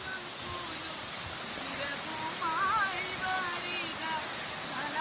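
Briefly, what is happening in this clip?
A waterfall's steady rush, with a woman singing unaccompanied over it.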